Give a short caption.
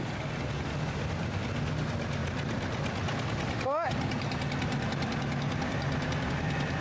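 Motorcycles with sidecars rolling past at low speed, a steady engine rumble with a rapid, even run of exhaust pulses.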